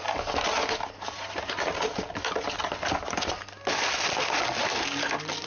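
Cardboard product box being opened by hand, the cardboard and packaging crackling and crinkling with many small cracks, denser about three and a half seconds in.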